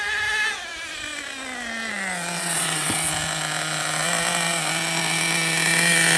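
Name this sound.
nitro engine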